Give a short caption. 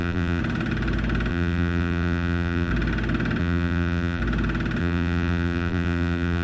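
Motor-driven film projector running steadily: a constant mechanical whir and hum with a low, uneven pulsing throb underneath.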